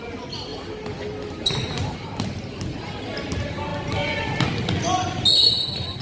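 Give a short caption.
A basketball bouncing on a hardwood gym floor during play, among voices of players and spectators, with the echo of a large gym.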